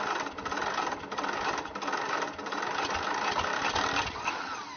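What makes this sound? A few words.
lawnmower engine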